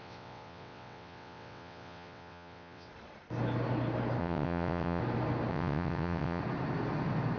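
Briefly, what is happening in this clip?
Boat engine running steadily with a low hum.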